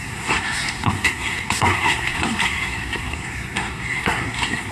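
Basketball bouncing on a hard dirt court: a few sharp, irregular thuds, the loudest about a second in and just before two seconds, with lighter knocks later.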